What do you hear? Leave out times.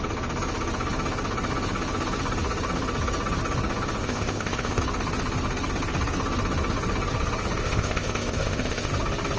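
Farmtrac 60 tractor's diesel engine running steadily as the tractor drives along.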